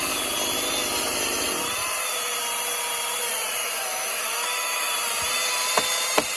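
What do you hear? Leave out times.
Chainsaw running and cutting through a dead tree limb, its engine pitch wavering up and down as it works through the wood.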